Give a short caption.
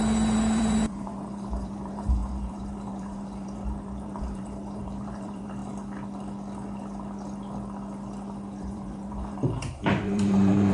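Midea front-loading washing machine running, its drum motor giving a steady hum.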